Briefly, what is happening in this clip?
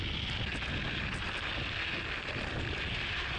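Wind buffeting the handlebar camera's microphone as a mountain bike rides along a forest dirt track, with a steady low rumble.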